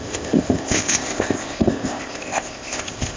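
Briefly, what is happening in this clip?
A rag rubbing and scrubbing a small plastic carburetor float in the hand, wiping off caked old fuel. It comes as irregular short scratchy strokes with small handling clicks and taps.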